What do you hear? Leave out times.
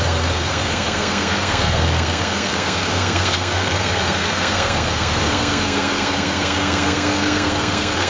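Mack NR truck's diesel engine running under the load of its PTO winches, revving up and down repeatedly as a log is hoisted onto the truck.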